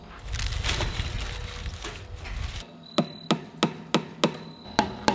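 A hammer driving a fence staple into a wooden fence post in quick, even strikes, about three a second, starting about three seconds in. Before the strikes there are a couple of seconds of low rumbling noise.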